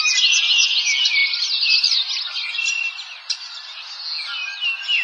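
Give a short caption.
A dense chorus of songbirds chirping and twittering: many short, high chirps and quick sweeps overlapping without pause.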